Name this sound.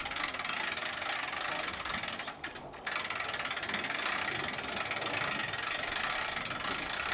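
winch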